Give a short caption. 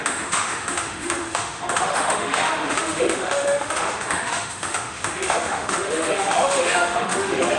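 Table tennis ball in a steady forehand rally: a run of sharp clicks as the celluloid-type ball is struck by the paddles and bounces on the table.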